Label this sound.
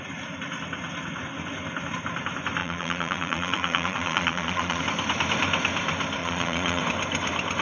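combine harvester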